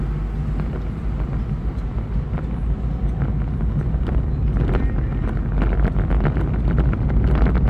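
Car driving slowly in city traffic, heard from inside the cabin: a steady low engine and road rumble, with a run of small knocks and rattles from about four and a half seconds in.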